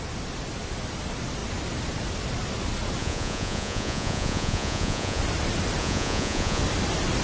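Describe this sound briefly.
Analog television static hiss.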